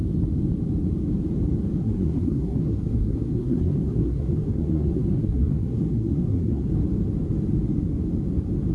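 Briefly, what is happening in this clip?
Boeing 757-200's jet engines at high power during liftoff and climb-out, heard inside the cabin as a loud, steady, deep rumble.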